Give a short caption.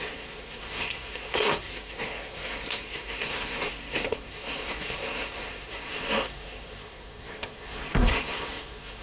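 Bubble-wrap packaging being pulled off and handled: crinkling and rustling with scattered sharp crackles.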